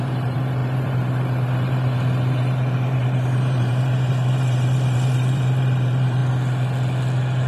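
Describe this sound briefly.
Rice combine harvester running steadily as it cuts and threshes a paddy, a constant low engine hum with an even mechanical hiss over it.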